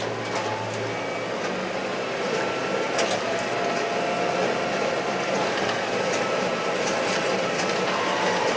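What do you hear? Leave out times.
Kubota MZ755 tractor engine and drivetrain running while driving, heard from inside the cab.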